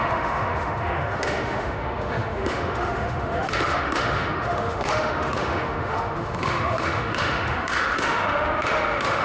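Pickleball paddles striking the ball: a dozen or so sharp pops at irregular intervals, coming faster and closer together in the second half, over a steady background of distant voices.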